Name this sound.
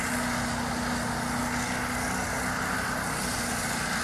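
lawnmower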